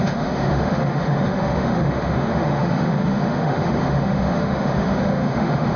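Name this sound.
background noise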